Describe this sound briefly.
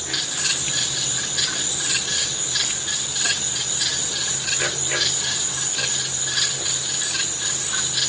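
A chorus of crickets and other night insects trilling steadily in fast, even pulses, over a faint low hum.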